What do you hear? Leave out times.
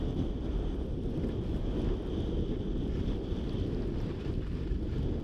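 Wind buffeting a GoPro's microphone as a skier runs fast down a groomed slope: a loud, steady low rush.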